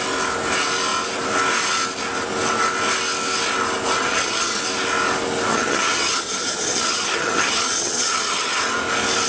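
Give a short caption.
Wood lathe running with a steady hum while a hand-held turning tool cuts a walnut bottle stopper blank.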